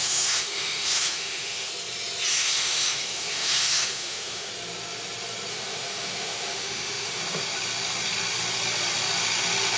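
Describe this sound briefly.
Milling machine's end mill cutting a pocket into the cast-iron Y slide.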